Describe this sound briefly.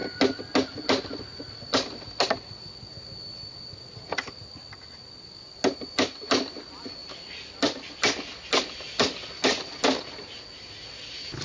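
Hammer blows on a bamboo gate frame, striking at the joint of a crossbar and post, in two quick runs of about seven and nine strikes.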